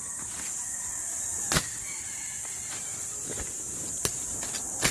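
Steady high-pitched drone of insects, with a few scattered sharp knocks and clicks; the loudest comes a little under two seconds in.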